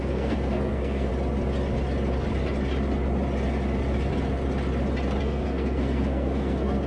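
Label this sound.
hay rake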